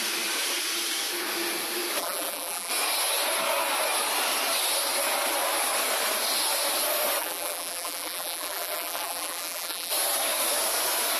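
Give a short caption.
Steam cleaner running and jetting steam from its wand nozzle.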